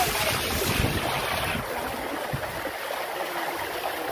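Rainwater streaming and splashing down stone steps in a downpour, with wind buffeting the microphone. The hiss is brighter for the first couple of seconds, then settles into a steady rush.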